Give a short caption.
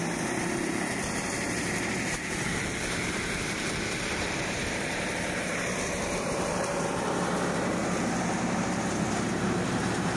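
Tractor-driven babool wood-cutting machine (toka) running steadily and loudly, chipping babool logs, its cutting noise mixed with the tractor engine under load.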